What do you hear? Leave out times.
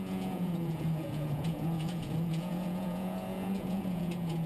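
Renault Clio Ragnotti Group A rally car's four-cylinder engine at full throttle, heard from inside the cabin: it runs high in the revs, climbing and dropping again and again through gear changes and corners.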